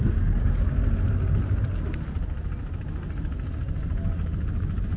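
Boat engine idling with a steady low rumble.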